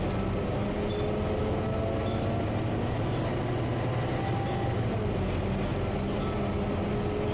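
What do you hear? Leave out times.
Scania K230UB single-deck-chassis double-decker bus, its five-cylinder diesel running as it drives along, heard from inside the passenger cabin. Steady engine and road noise, with a whine that rises and falls in pitch as the bus speeds up and eases off, and light ticking rattles from the interior.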